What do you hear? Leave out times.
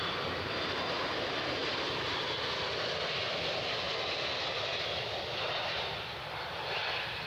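Airbus A330-303 with GE CF6-80E1A3 turbofans landing. A high fan whine slowly falls in pitch as the jet nears and passes.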